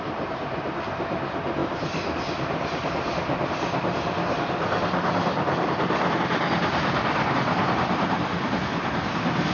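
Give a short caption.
Class 52 two-cylinder 2-10-0 steam locomotive starting away under load with a heavy train, growing louder as it comes closer.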